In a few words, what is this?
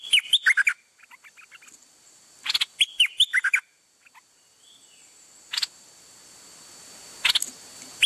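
songbird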